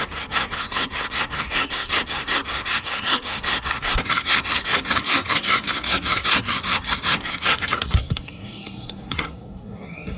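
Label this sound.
hand saw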